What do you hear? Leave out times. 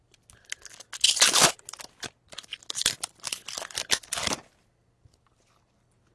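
A trading card pack wrapper being torn open and crinkled by hand. Light clicks of cards being handled come first.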